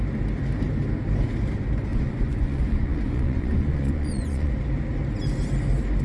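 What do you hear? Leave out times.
Steady low rumble of a car being driven, heard from inside the cabin: engine and tyre noise running evenly throughout.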